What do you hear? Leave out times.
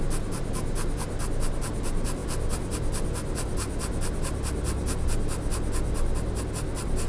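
Graphite pencil shading on drawing paper.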